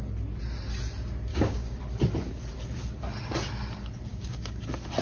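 A few light knocks and rustles of handling, over a steady low hum of store ambience.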